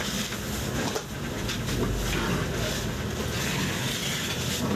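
Rustling and scraping of a large woven plastic sack as it is dragged and hoisted upright onto a platform scale, over a steady, loud din of market noise.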